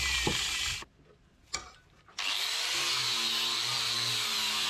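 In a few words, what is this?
power tool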